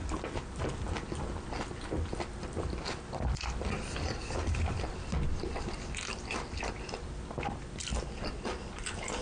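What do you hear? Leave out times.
Close-miked chewing and crunching of mulhoe, cold spicy raw-fish soup with vegetables and thin wheat noodles.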